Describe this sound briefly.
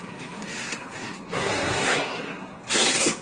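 Close-up wet chewing and small mouth clicks of a person eating a mouthful of food.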